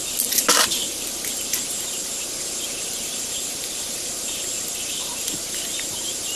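A quick cluster of sharp clicks from LEGO Technic plastic parts being handled, about half a second in, then only a faint hiss with the odd small tick.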